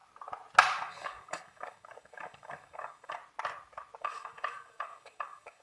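A metal hand tool working at a screw in a chainsaw's housing: a string of irregular small clicks and scrapes, the loudest about half a second in.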